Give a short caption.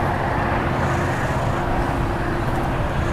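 Steady outdoor background rumble with a continuous low hum, unchanging throughout.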